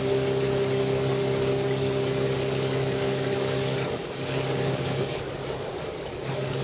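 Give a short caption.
Outboard motor on a small fishing boat speeding up.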